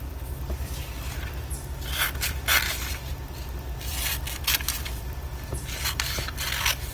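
Scissors cutting glossy catalog paper: short runs of crisp snips with pauses between, over a steady low hum.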